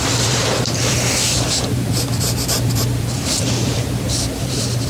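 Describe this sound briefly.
Pencil sketching on sketchbook paper: faint, irregular scratchy strokes.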